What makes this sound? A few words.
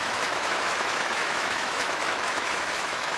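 audience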